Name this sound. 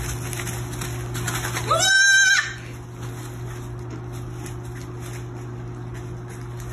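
lamb bleat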